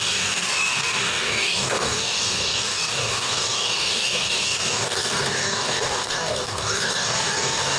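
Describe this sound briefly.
Electric motors and rotors of an E-sky Big Lama coaxial RC helicopter whining. The pitch swoops up and down as the throttle changes.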